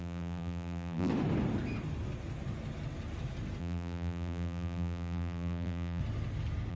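Ford pickup truck's engine running steadily at a slow crawl. About half a second in there is one sudden loud bang that dies away within about half a second.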